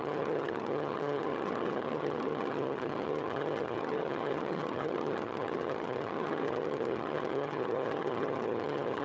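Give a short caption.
Steady road and engine noise inside a car cruising at highway speed, with faint, indistinct radio talk underneath.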